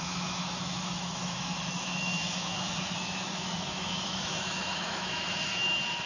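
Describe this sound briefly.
Twin rear-mounted Rolls-Royce AE 3007 turbofan engines of a United Express Embraer ERJ-145 regional jet, running loud and steady as the jet moves along the runway, with a high whine over the rush.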